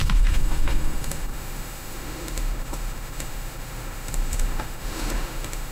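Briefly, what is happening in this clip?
Computer mouse and keyboard clicks.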